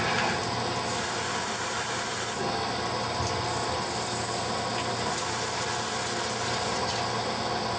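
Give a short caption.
A Hardinge HXL lathe, retrofitted to CNC, running a part: a steady machine noise from the turning spindle and the coolant pouring onto the work.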